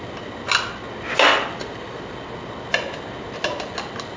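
Sharp metal clicks and clinks from a pump oil can and a piston with its connecting rod being handled as the piston is oiled for installation. The loudest clink, with a short ring, comes about one and a half seconds in, followed by several lighter ticks near the end.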